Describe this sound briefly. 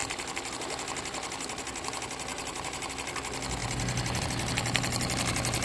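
Schoenner 160/1 toy steam engine, a small single-cylinder live-steam engine on a vertical boiler, running steadily with a quiet, quick, even ticking.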